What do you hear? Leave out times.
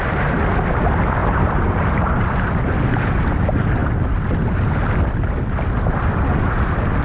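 Wind rumbling on the microphone over the steady wash of ocean water around a sea kayak in swells.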